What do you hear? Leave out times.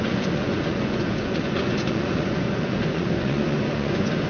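Steady engine, tyre and road noise inside the cabin of a vehicle driving along a paved road at an even speed.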